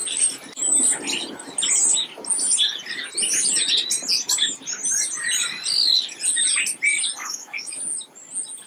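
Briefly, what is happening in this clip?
Small songbirds chirping and twittering: a dense, unbroken stream of short, high notes from many birds at once.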